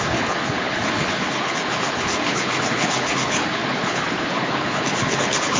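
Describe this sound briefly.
Electric pet nail grinder running steadily, rasping in short repeated strokes as it files a dog's claws.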